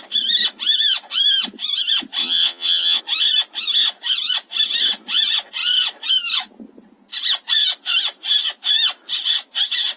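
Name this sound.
animal call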